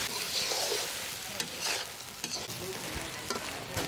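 Tangra fish curry sizzling as it fries in a pan while being stirred, with a steady sizzle and a few sharp clicks of the utensil against the pan.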